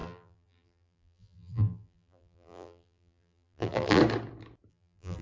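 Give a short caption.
Plastic skincare bottles and tubes being picked up and set down one by one in a clear plastic storage bin: about twenty separate knocks, some in quick pairs, with short silent pauses between groups.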